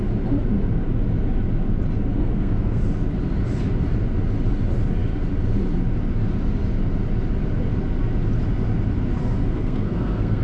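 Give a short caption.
A double-decker bus's engine and road noise heard from inside the cabin while it drives: a steady low rumble with some hiss above it.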